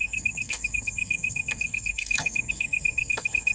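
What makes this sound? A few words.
cricket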